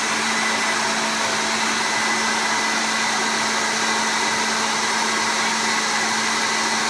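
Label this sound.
leaf blower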